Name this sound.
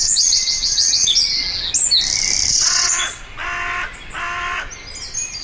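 birds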